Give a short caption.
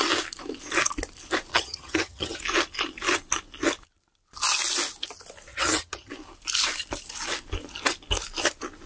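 Close-miked crunching bites and chewing of crispy breaded fried shrimp: rapid crackling crunches broken by two short pauses.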